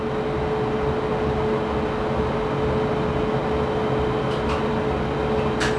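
Steady hum and whir of elevator machine-room equipment, with one constant mid-pitched hum note, while the traction machine stands idle waiting for a call; a sharp click comes right at the end.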